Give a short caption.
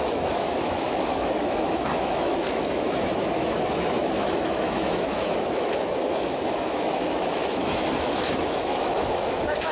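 Interior noise of a moving New York City subway car: a steady rumble of the train running.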